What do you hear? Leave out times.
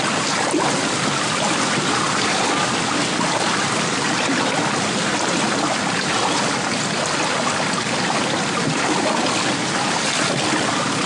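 Floodwater rushing and sloshing steadily after heavy rain, with a few sharp splashes at irregular times.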